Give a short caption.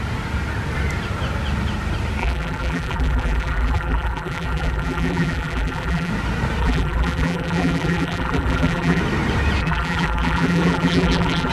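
Miniature railway locomotive hauling a train of passenger cars, running steadily and getting gradually louder as it approaches, with a steady hum and a low pulsing rumble.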